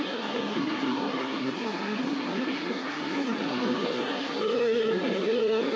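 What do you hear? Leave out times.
Cabin noise of a Busan Metro Line 2 subway car running through a tunnel.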